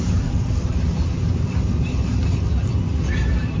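Steady low rumble of a 2012 Ram 1500's 5.7-litre Hemi V8 and its tyres, heard from inside the cab while the truck drives slowly.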